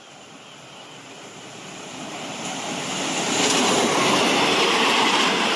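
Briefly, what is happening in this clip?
Thai diesel-hauled passenger train passing through a station without stopping. Its wheels and carriages rush past on the rails.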